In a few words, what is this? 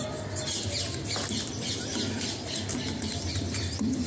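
rooster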